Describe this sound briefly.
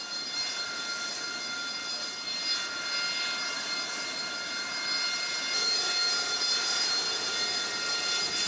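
AV-8B Harrier II's Pegasus turbofan running steadily with a high jet whine made of several held tones over a rushing hiss.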